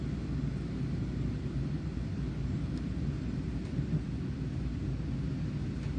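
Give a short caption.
Inside a Taiwan Railways EMU900 electric multiple unit under way: a steady low rumble of wheels on rail and running gear.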